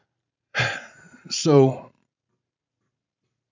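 A man's breath at the microphone, then an audible sigh about half a second in, leading straight into a single spoken word, "So,".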